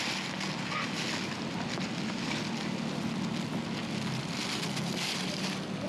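A steady low hum under an even hiss, with a few brief rustles of a paper tissue being worked around inside a small steel pot.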